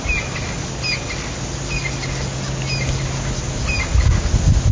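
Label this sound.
bird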